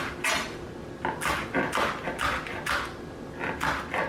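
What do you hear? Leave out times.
Chef's knife chopping green onions on a plastic cutting board.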